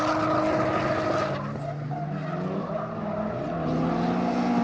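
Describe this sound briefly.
Drift car engine revving up and falling off again and again as it is driven through slides, with tyres squealing and skidding.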